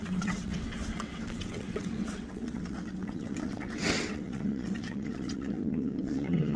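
A schnauzer and her puppies scrambling over a wooden play bridge: scattered light taps of paws and claws on the wooden slats. A short rushing burst comes about four seconds in.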